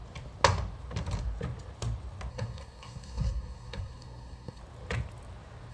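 A large wooden stick knocking and scraping against a window frame in irregular taps and clicks as a dog tugs at it, with the loudest knock about half a second in.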